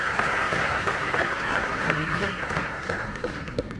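Audience applauding in a concert hall, the clapping thinning out and fading over the last second or so.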